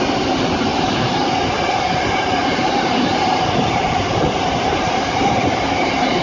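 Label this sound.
freight train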